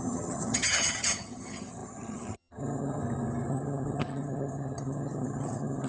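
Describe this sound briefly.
Cooking pots, a lid and utensils knocking and clinking at the stove: many short, light clatters over a steady low hum.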